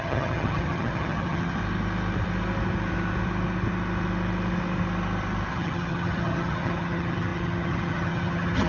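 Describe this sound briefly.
John Deere 410G loader backhoe's diesel engine running steadily while the hydraulics work the loader and stabilizer.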